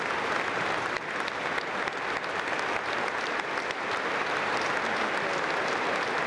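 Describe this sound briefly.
Large congregation applauding in a big church.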